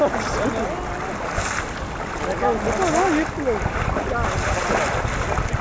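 Wind buffeting the microphone beside open water, with people's voices calling out twice, once near the start and again a few seconds in.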